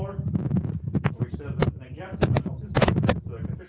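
A man's voice overlaid by a rapid, irregular run of sharp knocks and clicks with low thumps, the loudest cluster about three seconds in.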